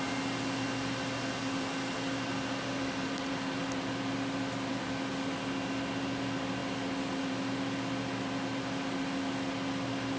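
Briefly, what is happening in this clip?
Excimer laser firing.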